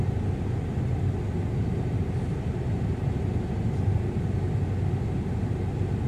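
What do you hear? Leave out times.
Car engine idling, heard from inside the cabin as a steady low rumble.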